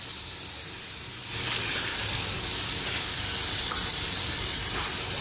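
Green beans frying in spiced oil in a pressure cooker pan, with a steady sizzle that gets louder about one and a half seconds in. A few light clicks of a slotted metal spoon against the pan.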